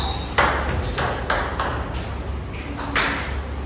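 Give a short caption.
Table tennis ball clicking as it strikes the table and the bats.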